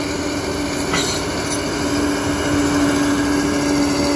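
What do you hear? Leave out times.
Liebherr 746 crawler dozer's diesel engine running steadily.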